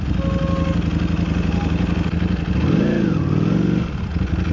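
Ducati Panigale V4 S's V4 engine running at low speed in slow traffic, heard from the rider's seat. Its revs rise and fall once about three seconds in.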